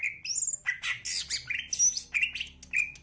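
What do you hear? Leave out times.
Caged greater green leafbird (cucak ijo) singing loud, rapid, varied phrases of chirps, slurred whistles and harsh notes.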